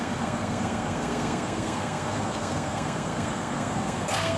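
Steady running noise of a Chichibu Railway 6000 series electric train standing at a station platform with its onboard equipment running. A brief sharp noise about four seconds in, followed by a short high tone.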